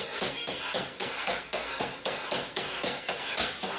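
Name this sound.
footsteps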